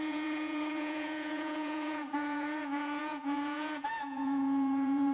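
Steam-train whistle sound: one long, steady whistle blast over a hiss of steam, with a few brief breaks around the middle.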